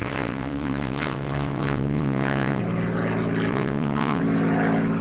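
Radio-controlled model aircraft motor and propeller heard in flight, a steady buzz whose pitch drops about a third of a second in and then climbs slowly as the throttle changes, with gusts of wind rushing past.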